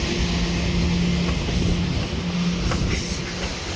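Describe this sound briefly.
Sentinel 0-6-0 shunter hauling a brake van and a small tank locomotive slowly past, its engine running with a steady tone that rises a little.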